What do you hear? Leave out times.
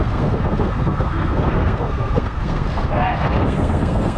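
Wind rushing over the microphone of a handlebar-mounted camera on a road bike moving at about 29 mph: a steady, heavy low rumble that never lets up.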